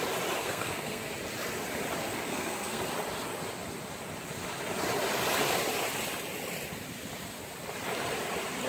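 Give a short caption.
Small surf breaking and washing up a sandy beach.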